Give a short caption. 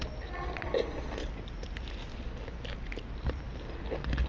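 Close-up chewing and biting of food, with scattered short crunches and clicks of the mouth, over a steady low hum.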